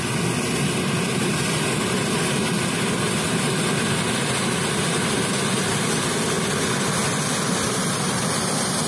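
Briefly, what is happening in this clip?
Case IH 2388 Axial-Flow combine running steadily under load while harvesting corn, its engine and threshing machinery loud, with the corn header pulling in and snapping the standing stalks.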